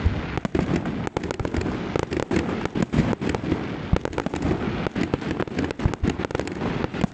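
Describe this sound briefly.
Fireworks display: aerial shells and low-level fireworks going off in rapid succession, a dense, unbroken run of bangs.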